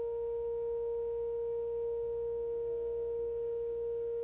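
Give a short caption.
Steady sine-wave test tone from a signal generator, played through a tube radio's 6F6G output stage and loudspeaker. It is a single loud mid-pitched tone that holds unchanged.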